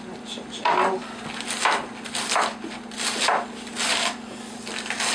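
Kitchen knife chopping lettuce on a wooden cutting board: about six unhurried crisp chops, roughly one a second, over a steady low hum.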